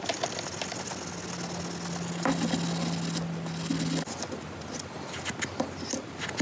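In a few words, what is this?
hand polishing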